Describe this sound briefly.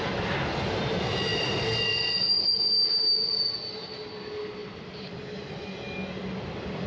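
Intermodal freight train's loaded well cars rolling past at trackside: a steady rumble and clatter of steel wheels on the rail.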